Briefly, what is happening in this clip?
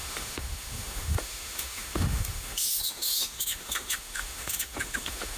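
Macaque eating fruit up close: a run of short, sharp wet clicks and smacks from its chewing and biting.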